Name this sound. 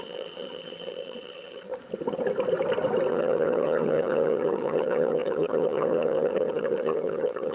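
water bubbles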